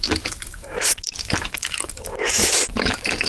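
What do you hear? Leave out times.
Close-miked eating sounds: wet, sticky chewing, smacking and slurping of wide glass noodles and rice cakes in a creamy rosé tteokbokki sauce. The bites come in irregular runs with a few short pauses.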